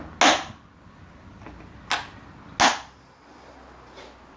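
Three sharp plastic snaps and knocks from the Husqvarna 395 XP chainsaw's top cover as hands press and fit it onto the power head: the first about half a second in, the others near two and three seconds, the last with a dull thud.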